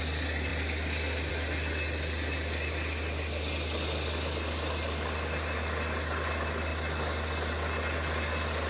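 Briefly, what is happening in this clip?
Borewell drilling rig running steadily while drilling: a constant loud low engine drone with rough mechanical noise over it.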